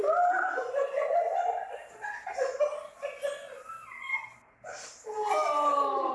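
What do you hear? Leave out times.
A woman and a child laughing and shrieking with excitement.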